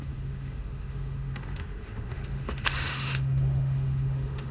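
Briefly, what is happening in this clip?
Cordless drill running steadily on the bolts that hold the fan blade to its fan clutch.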